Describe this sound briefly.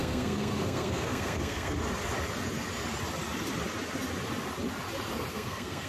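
Street traffic.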